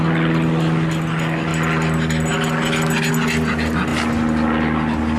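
A Cavalier King Charles spaniel whining and panting up close, over a steady low hum from an unseen machine.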